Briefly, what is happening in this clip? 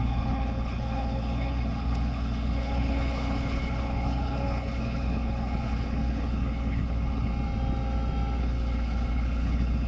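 Tata Hitachi Zaxis 120H excavator's turbocharged Isuzu diesel engine running steadily under hydraulic load as the machine swings, digs into the pile and lifts a loaded bucket.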